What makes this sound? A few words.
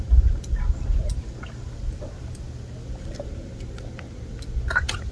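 wind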